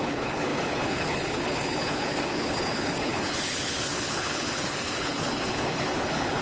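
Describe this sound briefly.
Metro-North electric commuter train departing a station.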